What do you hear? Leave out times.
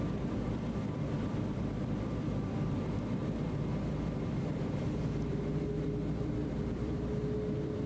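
Steady low cabin rumble inside a Boeing 777-300 as it taxis slowly, engines at idle.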